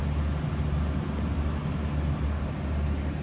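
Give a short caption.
Sightseeing cruise boat's engine running steadily with a low drone, under an even rush of water and wind.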